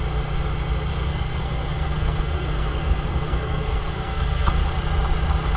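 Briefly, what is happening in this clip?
Motorcycle engine running under way.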